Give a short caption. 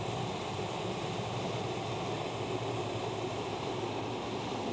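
Air-blast sprayer's large fan blowing.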